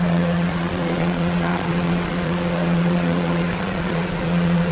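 R211A subway car standing at the platform with its doors open, its onboard equipment giving off a steady low hum with a fainter, higher steady tone above it.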